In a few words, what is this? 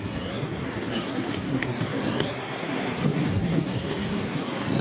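bird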